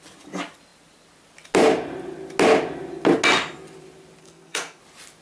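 A plastic hammer striking the back of a craft knife blade laid on a sheet of Lexan polycarbonate, scoring the outline of a lure lip: five sharp knocks over about three seconds, the middle ones close together, each followed by a brief ring from the blade.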